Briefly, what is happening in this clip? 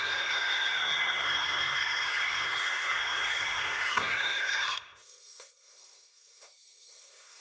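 Handheld power drill with a 3/16-inch bit boring pilot holes through the mower's mounting bar, a steady high whine.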